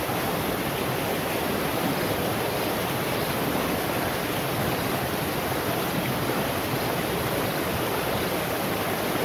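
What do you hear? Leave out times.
Shallow rocky stream rushing over and around boulders in small rapids: a steady, even rush of water.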